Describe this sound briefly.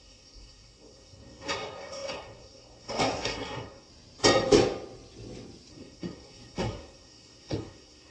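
Kitchenware being handled and set down on a countertop.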